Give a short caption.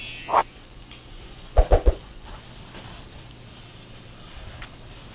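Baking paper crinkling and rustling as a silicone pastry brush works glaze over rolls on a baking tray.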